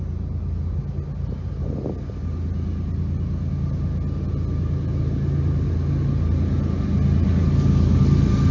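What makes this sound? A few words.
freight train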